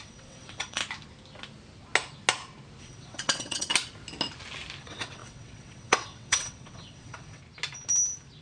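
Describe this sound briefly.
Hand tools clinking and tapping on metal while a pitbike's rear brake caliper is fitted.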